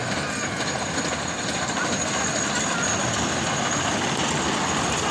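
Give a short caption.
Miniature park joy train running along its narrow-gauge track, its running noise growing steadily louder as it comes closer. A thin, steady high whine sits over it.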